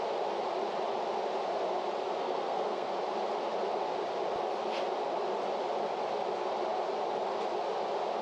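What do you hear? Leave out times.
Steady whooshing air noise of a large drum fan running, even in level throughout, with a couple of faint clicks.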